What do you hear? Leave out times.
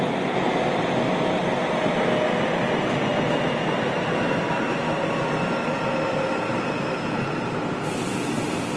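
Running sound inside a motor car of a JR Kyushu 303 series electric train: a steady rumble of wheels on rail with faint whining tones from its Toyo IGBT inverter drive, some slowly falling in pitch.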